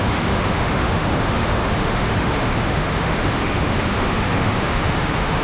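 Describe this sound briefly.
Small rechargeable electric air pump running steadily, blowing air into an inflatable sleeping mat, with an even hiss that holds level throughout.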